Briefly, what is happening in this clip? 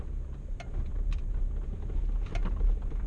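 A Jeep driving slowly over a rough dirt trail: a steady low rumble with scattered knocks and rattles as it rides over bumps.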